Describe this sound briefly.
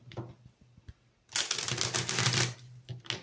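A deck of oracle cards shuffled by hand.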